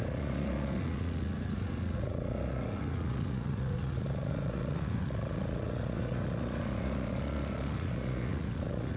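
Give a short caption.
Single-cylinder four-stroke ATV engine running under way on a dirt trail, its pitch rising and falling with the throttle.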